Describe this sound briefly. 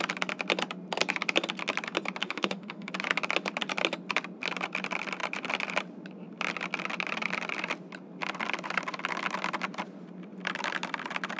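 Typing on an Epomaker TH98 mechanical keyboard fitted with stock, unlubed Cherry MX Red linear switches.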